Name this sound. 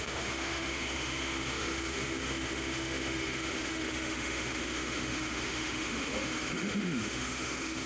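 torch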